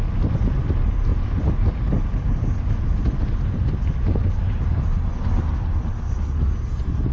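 Inside the cabin of a first-generation Mini Cooper S under way: a steady low rumble of the supercharged 1.6-litre four-cylinder engine and tyre noise, with wind noise over it.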